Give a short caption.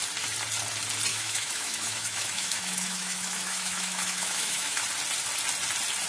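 Potatoes and just-washed green peas sizzling steadily in hot mustard oil in a nonstick kadai, stirred with a silicone spatula, with a few sharp clicks of the stirring against the pan.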